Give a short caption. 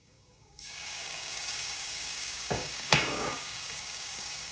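Ground beef and sauce sizzling in a hot frying pan with rice and egg.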